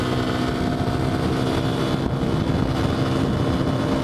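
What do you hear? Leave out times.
Single-cylinder engine of a 2009 Q-Link XF200 supermoto running on the move, with wind rushing over the microphone.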